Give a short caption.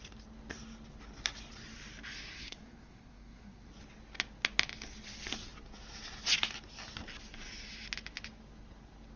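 Pages of a glossy CD booklet being turned and handled: several short paper rustles and slides, with light clicks of fingers and paper between them.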